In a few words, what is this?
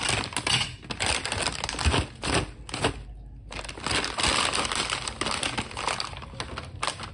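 snack packet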